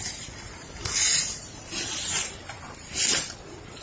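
Leaves and brush rustling in a few short swishes, with a sharper crackle about three seconds in.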